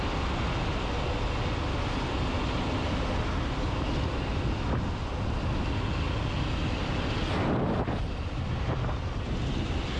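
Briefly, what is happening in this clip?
A motorcycle running at road speed, with wind rushing steadily over the microphone and tyre noise from the wet tarmac.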